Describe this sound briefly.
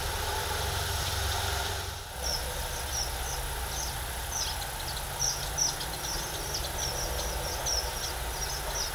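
Bird chirping over a steady low rumble.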